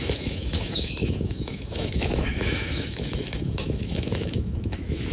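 Wood fire crackling inside a homemade ammo-box stove, with a couple of sharp pops about three and a half seconds in.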